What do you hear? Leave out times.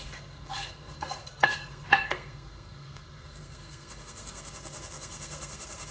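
A metal pan clinks and scrapes against a stainless-steel fine-mesh sieve as toasted flour is tipped in, with several short ringing metal knocks.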